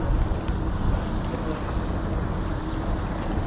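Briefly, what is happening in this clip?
Steady low rumble of wind on the microphone and road noise while riding a Trek Marlin 7 mountain bike, with a few faint clicks.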